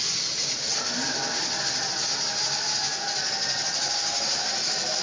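Aluminium pressure cooker venting steam through its weight valve: a loud, steady hiss that starts suddenly about a third of half a second in. Steam venting like this is the sign that the cooker has come up to pressure.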